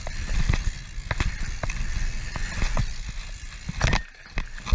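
Mountain bike riding fast down a hardpacked dirt jump track, with wind rumbling on the microphone and the bike rattling and clicking over the bumps. About four seconds in a hard thud, like the bike landing a jump, with a smaller knock just under a second later.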